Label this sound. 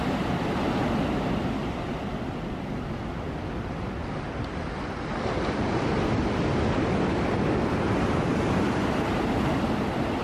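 surf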